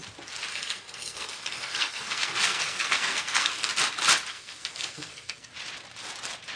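Wrapping paper crackling and rustling as a present is torn open, densest for a few seconds in the middle, then dying down.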